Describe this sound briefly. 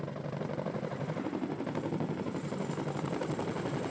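Boeing Chinook tandem-rotor helicopter approaching to land.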